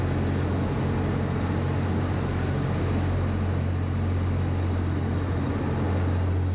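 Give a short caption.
Sea-rescue vessel running at speed: a steady, loud, low engine drone under the rush of its churning wake.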